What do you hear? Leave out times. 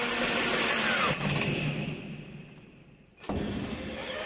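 Cordless drill running against the cabinet's metal top rail, driving a screw.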